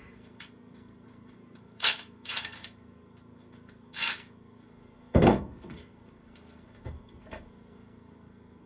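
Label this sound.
wood knocks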